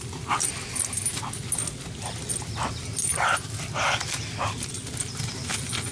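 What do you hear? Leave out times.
An American bulldog puppy and a small pony playing rough together on dry dirt: scattered hoof and paw thuds and scuffles, with a few brief dog sounds, over a steady low rumble.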